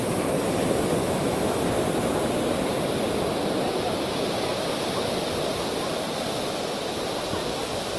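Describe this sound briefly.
Ocean surf breaking and washing up a sandy beach.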